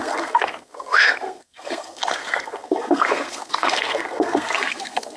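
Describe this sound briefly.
Wooden paddle working the water beside a small outrigger canoe: irregular splashes and drips from each stroke, with water sloshing along the hull.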